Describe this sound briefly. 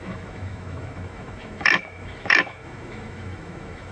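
Nd:YAG laser firing single pulses at the iris to make an iridotomy, each shot a sharp click.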